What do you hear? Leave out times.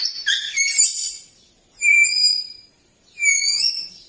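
African grey parrot calling: a harsh, noisy burst of sound.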